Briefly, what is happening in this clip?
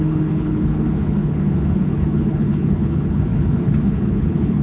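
Boeing 737-800's CFM56-7B engines heard from inside the cabin at taxi power.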